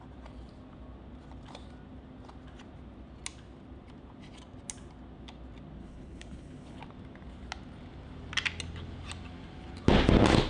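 Small plastic clicks and taps from the hard plastic housing and battery cover of an Andoer W49 LED video light being handled, with a quick cluster of clicks a little before the end. Near the end comes a loud rustle of packaging lasting under a second.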